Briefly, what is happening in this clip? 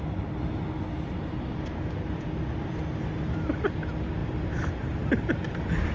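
Steady low rumble of idling semi-trucks.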